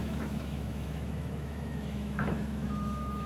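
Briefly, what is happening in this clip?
JCB tracked excavator's diesel engine running steadily while the bucket digs.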